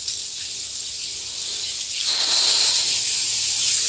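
Plastic mesh netting rustling as a puppy squeezes under it, with a short, louder hissing rustle about two seconds in over a faint steady hiss.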